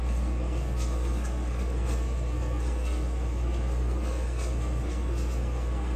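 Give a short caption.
A steady low hum with a thin whine from a running kitchen appliance, under faint scattered clicks and rustles of fingers spreading brown sugar over cut acorn squash halves on a metal baking tray.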